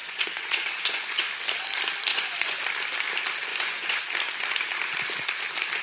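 Congregation applauding, a steady spread of many hands clapping.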